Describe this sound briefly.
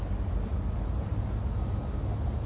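Steady outdoor rumble of distant road traffic, heaviest in the low end and even throughout, with no single vehicle or train passing by.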